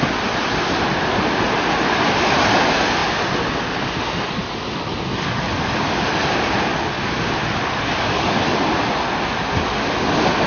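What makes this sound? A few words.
surf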